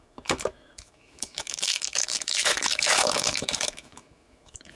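Plastic wrapper of a hockey card pack being torn open and crinkled: a dense crackling run of about two and a half seconds, after a single sharp click under half a second in.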